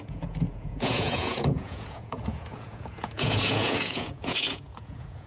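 Rustling, scraping handling noise as a fabric curtain rubs against the recording microphone. Two long bursts, about half a second in and about three seconds in, then a short one just after.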